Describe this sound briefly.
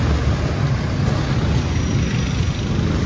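Street traffic: engines of motorcycles and cars running and passing by, over a steady low rumble.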